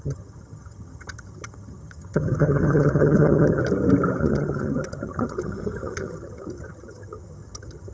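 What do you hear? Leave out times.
A scuba diver's exhaled regulator bubbles, heard underwater.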